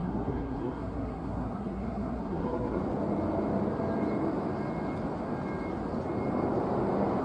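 Tobu 8000-series electric commuter train running along the track, a steady rumble of wheels and running gear that grows a little louder as the train draws nearer.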